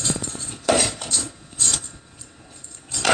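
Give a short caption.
A metal utensil clinking and scraping against a bowl and plate while whipped cream is scooped and dropped onto a cake layer: scattered short knocks.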